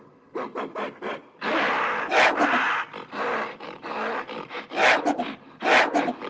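Gorilla vocalising: rough, breathy grunts and growls in irregular bursts, the longest lasting about a second, from about one and a half seconds in.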